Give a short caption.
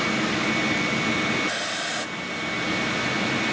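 Compressed-air blow gun blasting into a freshly tapped head-bolt hole in a Toyota 2AZ-FE engine block through the tap guide, clearing the tapping debris out of the hole.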